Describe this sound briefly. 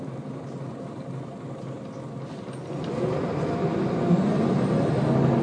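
Scania L94UB bus's diesel engine heard from inside the saloon, running steadily at idle.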